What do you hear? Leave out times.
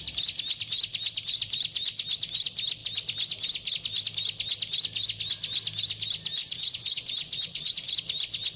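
Ciblek (prinia) songbirds calling in a loud, rapid run of high, sharp chirps that goes on without a break.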